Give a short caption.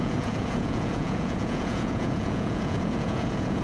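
Kawasaki Versys 650's parallel-twin engine through a Giannelli aftermarket exhaust, accelerating hard through the gears.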